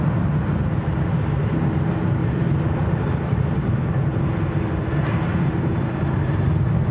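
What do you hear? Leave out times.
Boeing 777-300ER's twin turbofans on final approach: a jet rumble that grows steadily louder as the airliner nears.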